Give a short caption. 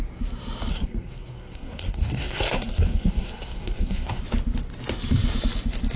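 Foil trading-card pack wrapper crinkling and tearing as cards are handled, in irregular crackles with a few sharper snaps.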